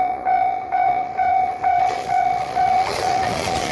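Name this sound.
train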